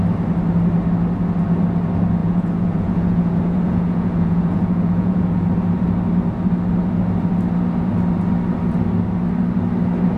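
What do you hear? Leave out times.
Running noise inside a JR West 221 series electric train's motor car, with the MT64 traction motors humming (growling) steadily over wheel and rail noise.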